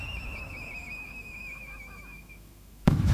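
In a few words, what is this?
fireworks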